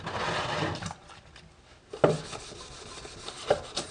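A sheet of 1000-grit sandpaper rasping for about a second, then two light knocks and faint rubbing as hand-sanding of a primed plastic dash panel begins.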